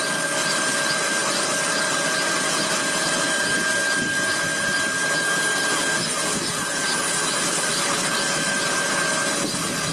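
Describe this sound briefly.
Kaman K-MAX helicopter running on the ground with its intermeshing rotors turning, its single turboshaft engine giving a steady whine over dense engine and rotor noise.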